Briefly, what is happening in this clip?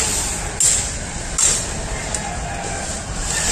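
Machete chopping at tree branches.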